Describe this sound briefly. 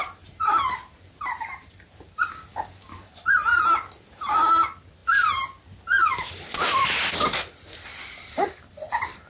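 Three-week-old Groenendael puppies whimpering while they nurse.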